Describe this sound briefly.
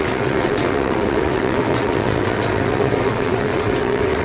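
Lionel electric toy train running on its track.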